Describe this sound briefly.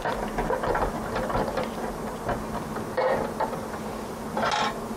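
A balloon whisk stirs and scrapes thick custard in a saucepan.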